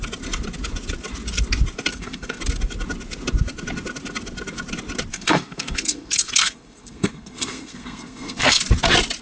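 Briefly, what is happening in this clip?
Hand tools working on a rusty sheet-metal battery-charger case: a screwdriver turning out screws while pliers hold the nuts, giving irregular metallic clicks, taps and short scrapes, with small screws and parts clinking.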